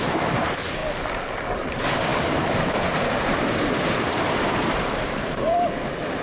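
Small sea waves breaking and washing in at the shoreline, a steady surf noise that swells as each wave breaks, strongest right at the start and again about two seconds in.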